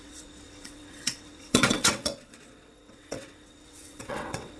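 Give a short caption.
Metal cake tin knocking and clattering against a ceramic plate as it is lifted and jiggled to free a cake stuck inside it: a couple of light clicks.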